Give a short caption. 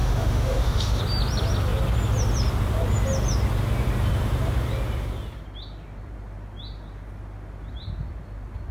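Small birds singing and chirping in a garden over a low steady rumble.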